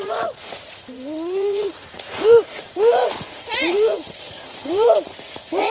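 A dog whining and yipping over and over: short, high calls about once a second, with one longer, drawn-out whine about a second in.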